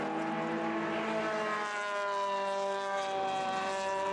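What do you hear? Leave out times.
Historic racing sports cars at full throttle passing at speed, among them the Abarth Osella PA1 with its high-revving 2-litre straight-four. The engine notes rise and fall through the revs and drop in pitch as each car goes by, with abrupt changes where separate passes are joined.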